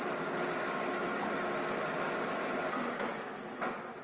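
Allen MAT drill press running with a steady hum, then three sharp clunks from its controls about three seconds in, after which the running sound dies away as the machine winds down.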